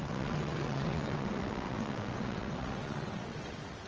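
City street traffic noise, with a motor vehicle passing close by. It swells to its loudest about a second in, then slowly fades.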